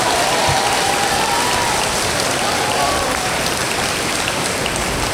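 A large audience applauding: the steady, even clatter of many hands clapping at once.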